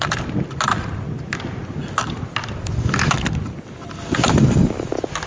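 Slalom skis scraping over packed snow through the turns, with sharp clacks about once a second as the racer knocks the hinged plastic slalom gate poles aside.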